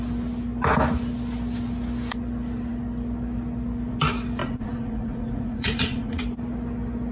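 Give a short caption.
A metal spoon and pans clinking as pasta is spooned from a skillet into a small steel serving pan. There are about four sharp clinks.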